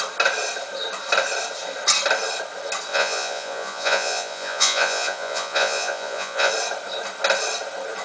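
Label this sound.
gas engine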